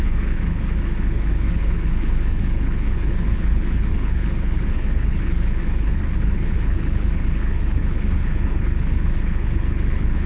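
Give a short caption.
Steady low rumble of a Scania OmniCity CN280UB city bus under way, its rear-mounted Scania DC9 9.3-litre five-cylinder diesel and road noise heard from inside the passenger cabin. A faint steady high whine sits above it.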